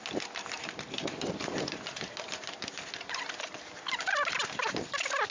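Footsteps clattering on metal stairs and a steel walkway, a quick run of knocks from several walkers. A few short high-pitched cries break in near the end.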